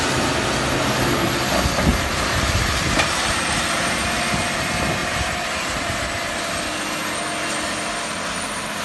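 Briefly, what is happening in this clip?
A large four-wheel-drive John Deere tractor's diesel engine running steadily under load as it pushes and packs chopped corn silage up the pile.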